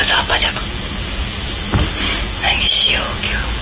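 A young woman speaking very softly, almost in a whisper, in short phrases, with a faint click about two seconds in.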